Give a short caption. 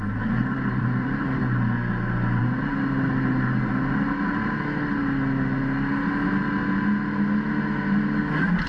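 Lotus Exige rallycross car's engine heard from inside the car.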